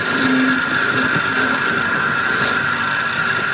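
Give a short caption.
Wood lathe running while a turning tool cuts the spinning wood.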